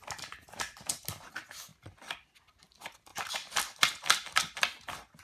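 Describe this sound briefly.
A Chihuahua eating from a wooden puzzle feeder: bouts of rapid clicking and crunching as it noses and paws at the wooden pieces and chews its food, with quieter pauses between the bouts.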